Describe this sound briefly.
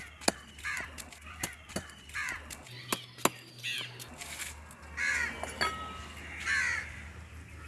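Crows cawing over and over.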